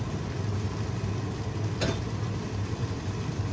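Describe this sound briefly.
Spatula stirring and scraping a steel frying pan of mushroom-and-onion gravy simmering with pork broth, in short clusters of clicks and scrapes against the metal. A steady low hum runs underneath.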